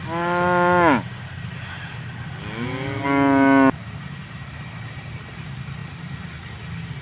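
Cattle mooing twice: a call of about a second that drops in pitch at its end, then a longer call that rises and cuts off suddenly.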